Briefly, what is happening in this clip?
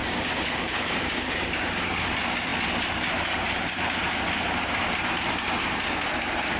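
Paddy thresher running under load as rice sheaves are fed into its drum. It makes a loud, steady mechanical din over a constant low hum.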